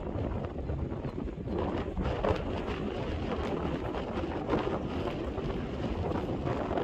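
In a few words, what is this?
wind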